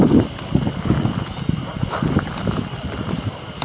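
Footsteps crossing a rusty steel plate laid over a ditch as a footbridge: a run of irregular knocks as the plate is walked on.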